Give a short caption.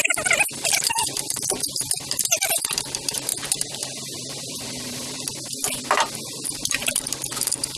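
Metallic clicking and rattling from a handheld circular saw as its depth-of-cut lever and base plate are worked, in uneven bursts.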